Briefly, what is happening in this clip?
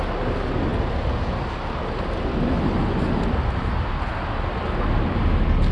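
Steady city-street traffic noise from cars at an intersection, a continuous rumbling hum with no single event standing out.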